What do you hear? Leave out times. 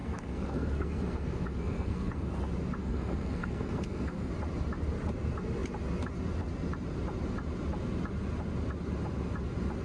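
Scania V8 truck engine running steadily, heard from inside the cab as the truck moves slowly. Cab air conditioning blows over it, with a few scattered clicks and knocks.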